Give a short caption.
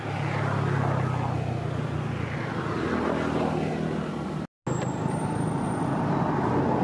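Road traffic going past: a motor vehicle engine hum with two sweeping passes.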